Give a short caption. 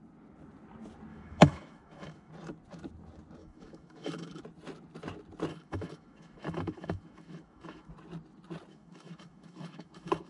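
Small plastic clicks and rattles from a car's air filter housing as it is handled and its Torx screws are taken out with a screwdriver.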